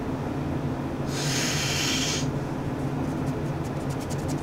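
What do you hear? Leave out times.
Nasal snuff being sniffed hard up the nose.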